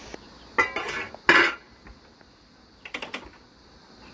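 Steel shovel blade scraping and clinking against stony soil: two loud ringing scrapes about a second in, then a weaker scrape about three seconds in.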